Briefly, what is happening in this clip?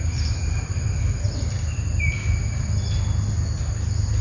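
Forest ambience: a steady high insect drone over a constant low rumble, with a few short, faint chirps.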